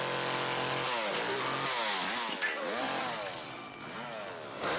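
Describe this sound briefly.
Chainsaw engine revving.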